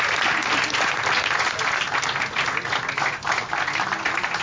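Audience applauding, the clapping gradually thinning out and fading toward the end.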